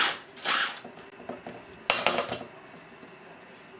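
Two short pulses of a Cuisinart mini food chopper chopping quartered mushrooms fine, in the first second. About two seconds in comes a brief clatter of kitchenware.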